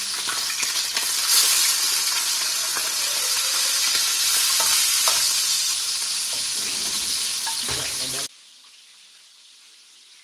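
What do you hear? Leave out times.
Whole fish frying in hot oil in a wok.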